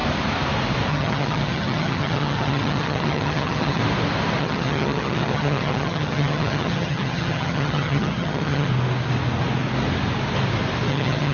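Steady street noise: an even hiss with the low hum of an idling engine underneath.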